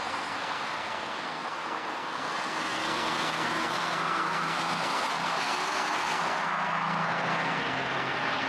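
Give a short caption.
Road traffic passing on a highway, vehicle engines running with tyre noise.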